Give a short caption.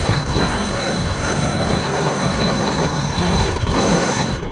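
Sailboat deck winch ratcheting as a line is hauled in to set a sail, with a steady clatter of gear and rigging.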